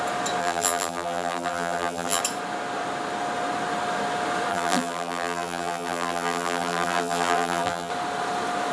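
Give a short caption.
Steady fan blower of a clean-air workstation (laminar flow hood), an even whooshing noise with a constant mid-pitched whine. A few faint clicks of small instruments being handled come through it.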